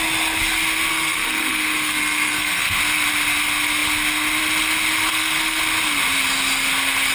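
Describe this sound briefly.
Motorcycle engine running quietly at low speed.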